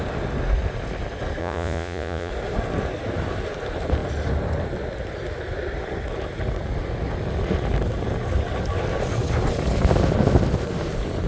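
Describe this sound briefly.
Steady rumble of wheels rolling over rough asphalt, with wind buffeting the microphone.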